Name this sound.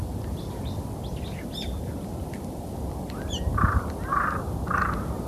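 crow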